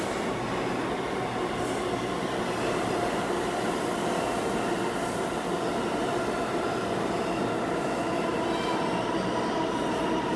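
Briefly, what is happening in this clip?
R160 subway train pulling out of the station past the platform: a steady, loud rumble of steel wheels on rail, with a whine in several tones that glides up and later down, and a few sharp clicks from the wheels crossing rail joints.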